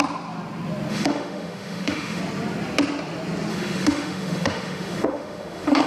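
Heavy knife chopping through giant trevally on a thick wooden block: eight sharp, irregular chops about a second apart.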